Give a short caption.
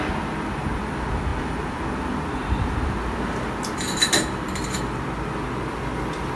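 Kitchen handling sounds over steady room noise: a few soft knocks early on.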